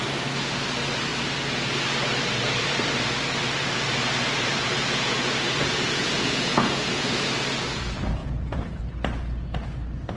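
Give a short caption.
Rug-washing equipment running: a steady hissing rush with a low motor hum.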